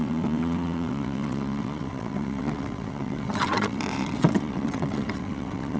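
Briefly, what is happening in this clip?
Buran snowmobile's two-stroke engine running steadily while towing a sled, heard from the sled.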